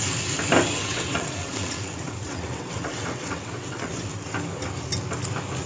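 Steel ladle spreading oil over an aloo paratha on a hot tawa: light irregular ticks and scrapes of the ladle against the bread and pan, over a faint sizzle of oil.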